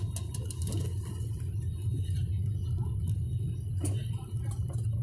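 Cabin noise of a jet airliner rolling on the ground: a steady low rumble from the engines and wheels, with scattered short rattles and knocks.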